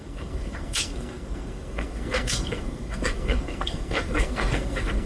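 Close-miked eating sounds: chewing a mouthful of kimchi rice wrap, with wet mouth clicks and smacks. A sharper click comes about a second in and another about two and a half seconds in.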